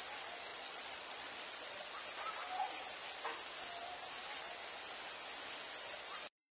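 Steady, high-pitched insect chorus, typical of crickets or cicadas in tropical woodland, with a few faint bird calls beneath it. It cuts off suddenly about six seconds in.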